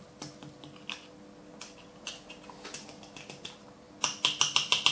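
Fingers tapping a cut-open plastic shotgun cartridge to shake the last of its powder out onto a scale: a few scattered light clicks, then from about four seconds in a fast run of taps, about eight a second.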